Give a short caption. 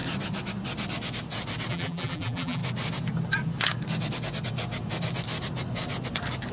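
Aerosol can of Rust-Oleum Rust Reformer hissing in many short spray bursts, one after another, as a rust-converting primer coat goes onto rusty sheet-metal parts.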